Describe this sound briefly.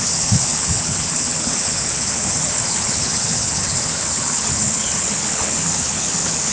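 Insects chirring steadily in a continuous high-pitched drone.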